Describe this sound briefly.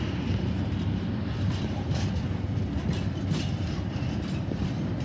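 Container freight train's wagons rolling past steadily: a continuous low rumble with the wheels clacking irregularly over the rail joints.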